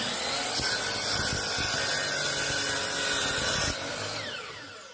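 DeWalt miter saw (chop saw) running at full speed, loud, with its blade cutting through a block from about a second in for about three seconds. Then the motor is switched off and the blade spins down with a falling whine.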